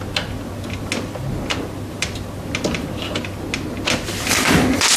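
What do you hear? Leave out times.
An Allen key clicking and scraping in the top-cap bolt of a bicycle stem as it is turned to tighten it. Scattered small clicks.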